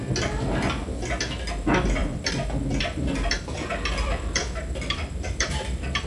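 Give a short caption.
Antique carved Black Forest pendulum wall clock ticking steadily, its escapement giving an even train of sharp ticks, over a low steady hum.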